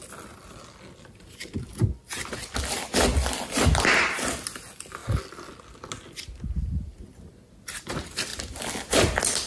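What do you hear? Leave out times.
Hands stretching, pulling apart and squeezing a large lump of glossy slime mixed with clay, giving dense runs of small sticky crackles and clicks as it tears and its air pockets pop.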